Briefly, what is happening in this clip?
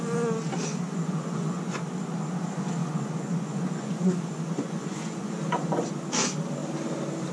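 Honeybees buzzing steadily around an opened hive, with a few light knocks as the frames are worked.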